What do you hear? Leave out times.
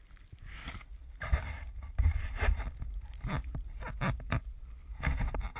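Snowboard sliding through powder snow, heard from a camera worn by the rider: a steady hiss of the board in the snow with wind rushing over the microphone.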